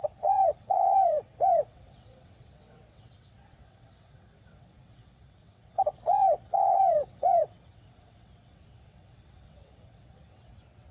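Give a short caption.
Spotted dove cooing.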